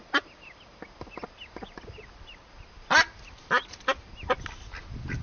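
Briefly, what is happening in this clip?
Newly hatched ducklings peeping.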